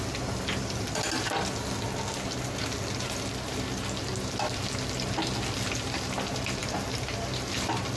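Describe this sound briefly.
Masala-stuffed ridge gourd pieces sizzling as they sauté in hot oil in a nonstick pan. A few knocks and scrapes of the spatula turning them break in.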